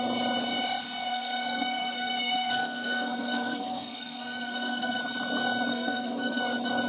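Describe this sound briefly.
Dremel rotary tool running through a flex-shaft handpiece, a steady high whine with a small bit grinding into oak as fine detail is carved. The loudness dips briefly a few times as the bit eases off the wood.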